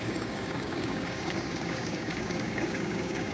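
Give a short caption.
Thin jets of water from a bronze horse-head wall fountain splashing steadily into its shallow basin.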